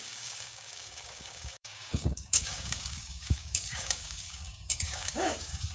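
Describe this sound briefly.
Paneer cubes frying in hot oil in a steel kadhai, a steady sizzle with many sharp clinks and scrapes of a spatula stirring against the pan.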